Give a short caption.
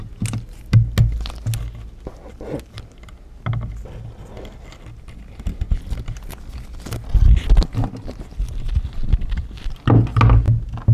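Caked dirt being pried and broken off a rusty iron meat grinder with pliers and gloved hands: irregular knocks, scrapes and clods crumbling and dropping onto a board.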